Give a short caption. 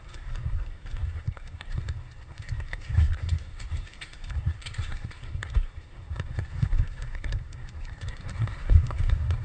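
Giant Faith 2 downhill mountain bike ridden fast down a rough dirt trail: a steady low, muffled rumble of tyres and wind, broken by frequent knocks and rattles as it hits rocks and bumps.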